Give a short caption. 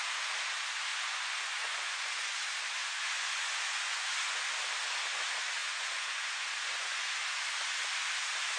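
Lake Superior waves breaking and washing onto the shore, a steady hiss of surf.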